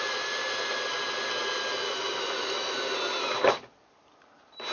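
Electric drill running at steady speed with a whine, its bit boring through the bus's painted sheet-metal side panel. The drill stops with a brief louder grind about three and a half seconds in, then starts again about a second later.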